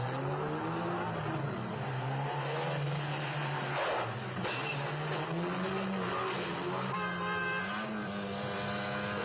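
Car engines revving hard, their pitch climbing and dropping again and again as the cars accelerate and shift gear, with a brief screech of tyres about halfway through.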